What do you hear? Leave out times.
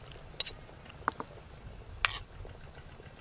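Black chicken soup simmering in a metal pot, with scattered sharp clicks and pops, while broth is ladled from the pot into a bowl.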